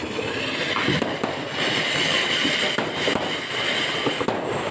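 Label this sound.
fireworks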